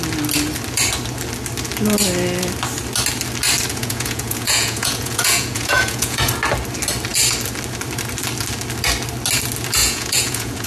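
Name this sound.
fork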